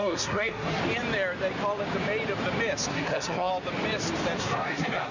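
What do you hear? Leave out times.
Steady rushing roar of Niagara Falls.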